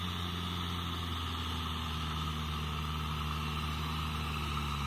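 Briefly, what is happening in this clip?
Kubota tractor's diesel engine running steadily while pulling a leveling board through a flooded, muddy paddy. The engine note dips and recovers several times under the drag and grows louder as the tractor comes close.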